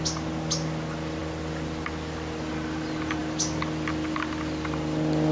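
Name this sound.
machine hum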